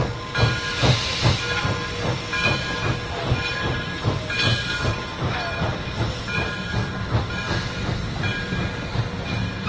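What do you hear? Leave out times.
Steam locomotive working.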